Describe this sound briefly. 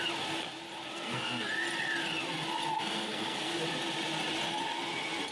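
Electric motors of a radio-controlled scale Liebherr 634 crawler loader whining, rising and falling in pitch several times as it drives and works its bucket in soil.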